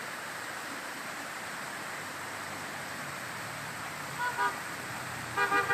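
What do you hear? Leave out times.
Water rushing and splashing down a rock face in a steady hiss.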